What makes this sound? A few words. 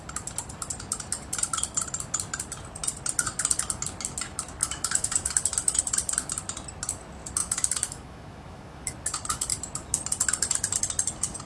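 stirring rod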